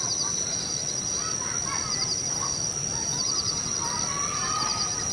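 Outdoor wildlife ambience: a steady high-pitched whine with short bursts of rapid, repeated chirping about once a second, and birds calling now and then beneath it, most around two and four to five seconds in.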